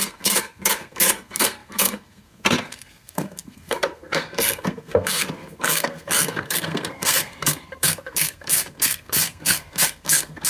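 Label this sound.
ratchet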